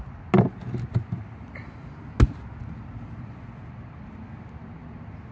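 Plastic lid being put on a buried 5-gallon plastic bucket: a few dull knocks, the loudest about half a second in, then a single sharp snap about two and a half seconds in.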